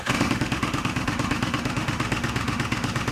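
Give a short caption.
Cold start of a 2004 Kawasaki Vulcan 1500's V-twin with the choke pulled out.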